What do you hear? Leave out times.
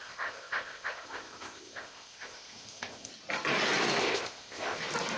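Rottweiler panting in quick breaths close by.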